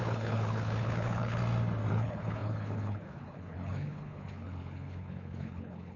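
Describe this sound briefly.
Diesel farm tractor engines running under load as tractors haul trolleys heavily loaded with sugarcane past at close range.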